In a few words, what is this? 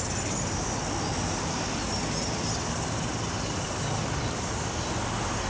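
insects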